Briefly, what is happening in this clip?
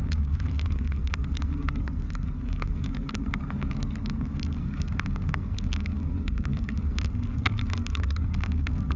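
Steady, muffled low rumble of a fishing boat running through rough sea, with many sharp, irregular ticks of raindrops and spray striking the camera.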